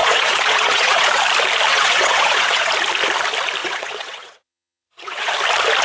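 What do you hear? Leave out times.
Stream flowing over a shallow, rippled bed: a steady rush and trickle of running water.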